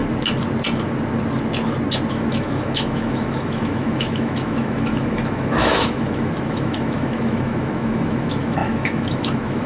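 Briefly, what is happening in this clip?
Mukbang eating sounds: chewing and small clicks of chopsticks and dishes over a low steady hum.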